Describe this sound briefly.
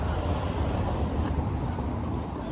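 Outdoor park ambience.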